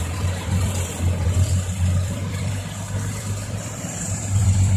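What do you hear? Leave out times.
Six-wheel dump truck diesel engine running, its level rising and falling as the truck pulls through loose dirt.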